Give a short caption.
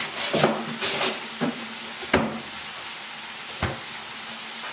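Diced bacon sizzling steadily as it fries in a pan, with a few scattered light knocks and clicks.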